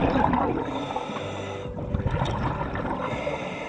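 Underwater bubbling and rushing water heard through an underwater camera, loudest in the first second and then settling into a steadier wash.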